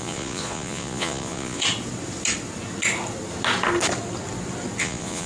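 Close-miked chewing of butter naan with dal makhani: a run of sharp, wet mouth clicks and smacks, about five loud ones between one and a half and four and a half seconds in, with fainter ones around them.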